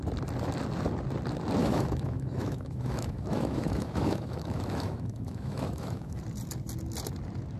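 Nylon tent bag and fabric rustling and crinkling as it is pulled open and handled, in uneven swells, with a few sharp clicks about six and a half seconds in.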